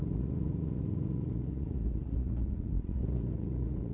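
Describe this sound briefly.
Motorcycle engine running at town speed, with low wind rumble on the microphone.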